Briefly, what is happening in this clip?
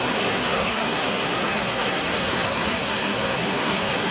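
Steady rushing noise inside an Airbus A320 cockpit in flight: an even, unchanging rush of air with no distinct tones.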